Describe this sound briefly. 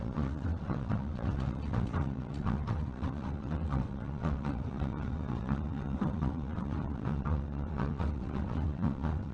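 Southend Pier Railway train heard from inside the carriage as it runs along the pier: a steady low rumble with frequent clattering knocks of the wheels on the rails.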